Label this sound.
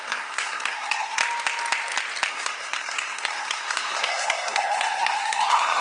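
audience applause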